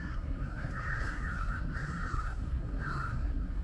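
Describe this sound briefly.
Birds calling in repeated runs of short calls, with quick, higher rising chirps among them, over a steady low rumble.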